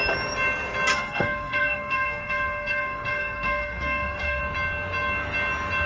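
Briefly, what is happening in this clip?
Light-rail grade-crossing warning bells ringing rapidly and steadily as the crossing gates come down, warning of an approaching train.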